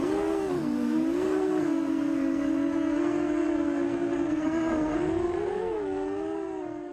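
Mini FPV quadcopter's brushless motors and propellers whining, the pitch rising and dipping with throttle changes, then fading out near the end.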